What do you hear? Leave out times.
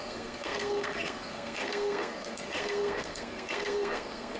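Epson Stylus 740 inkjet printer printing a photo.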